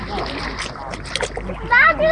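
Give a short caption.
Sea water splashing lightly around swimmers.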